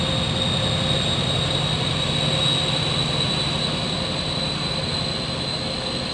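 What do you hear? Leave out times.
Class 43 HST power car's Paxman Valenta V12 diesel, its high-pitched turbocharger scream slowly rising in pitch as the engine works under power and steadily fades into the distance.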